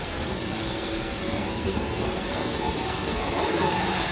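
Model railway steam tank locomotive hauling coal wagons on the track: the steady running sound of its small electric motor and wheels rolling on the rails, getting slightly louder near the end.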